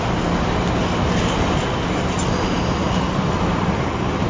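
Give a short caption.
Freightliner Class 66 diesel locomotive rumbling past.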